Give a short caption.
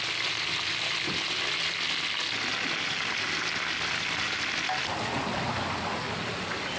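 Flour-battered blue crab deep-frying in hot oil in a wok, a steady dense sizzle as the pieces are stirred and turned.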